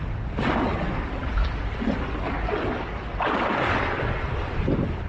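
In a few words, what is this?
waves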